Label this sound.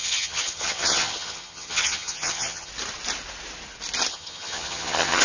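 dry leaves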